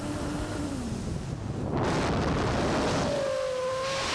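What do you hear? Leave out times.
FPV quadcopter's motors and propellers whining.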